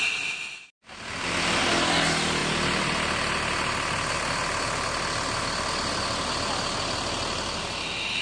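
Mercedes-Benz OH1626 bus's rear-mounted six-cylinder turbo-diesel engine running with a high whine. The sound breaks off abruptly about a second in, then the engine runs on steadily with a fuller, deeper sound.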